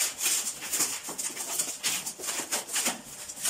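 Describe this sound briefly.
Cardboard box and plastic wrapping rustling and scraping as they are handled, in short irregular bursts.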